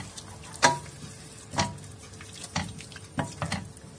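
A wooden spoon stirring cream in a stainless steel pot, knocking against the pot about once a second, some knocks leaving a short metallic ring. Under it a faint sizzle of the cream heating over butter-fried parsley.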